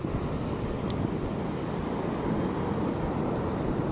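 Wind buffeting the microphone in a steady, loud low rumble, with surf breaking on the shore behind it.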